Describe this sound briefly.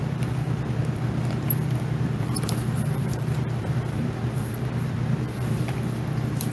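A steady low hum runs throughout.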